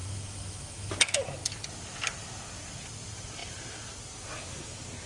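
A few sharp metallic clicks from a box-end wrench on the rocker-arm valve adjuster lock nuts of a 1996 Honda Civic engine: a quick cluster about a second in and one more a second later, as the lock nuts are broken loose to set the valve clearance. A faint steady hum runs underneath.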